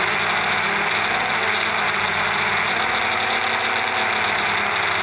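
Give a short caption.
DJI Phantom quadcopter's electric motors and propellers running in flight, heard from the onboard camera: a loud, steady buzz with several held tones that waver slightly in pitch.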